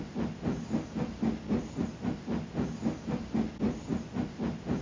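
Steam locomotive chuffing steadily, with even exhaust beats at about four a second.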